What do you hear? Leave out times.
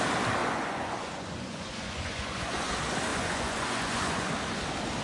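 Small lake waves breaking and washing onto a pebble beach.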